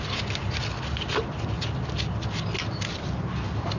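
Scattered light clicks and taps of hand tools and engine parts being handled, with one sharper click about three seconds in, over a steady low hum.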